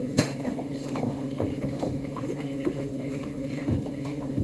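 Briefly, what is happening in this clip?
Water lapping and sloshing against a boat's hull over the steady low hum of the boat's motor at slow trolling speed.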